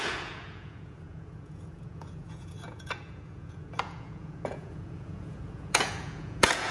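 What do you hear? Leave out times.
Ball-peen hammer striking a laser-welded 2 mm aluminium plate on a wooden pallet, bending it to test the strength of the weld.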